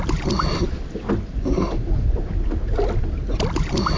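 Scattered knocks and clicks of handling in a small aluminium jon boat, over a steady low rumble.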